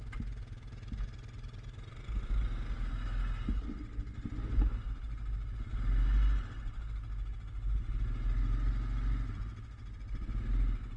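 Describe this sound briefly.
ATV engine running at low trail speed, rising and falling with the throttle, with occasional knocks from the machine jolting over the rough trail.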